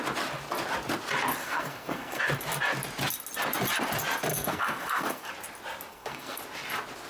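Border collie making short, excited whines and yips close to the microphone, among scattered rustles and clicks.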